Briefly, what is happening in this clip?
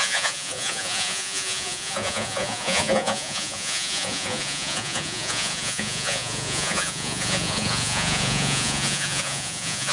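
Chowmein noodles frying in a steel wok with a steady sizzle. A steel ladle stirs and tosses them, clinking and scraping against the pan again and again, as the sauces and spices are mixed in at the last stage of cooking.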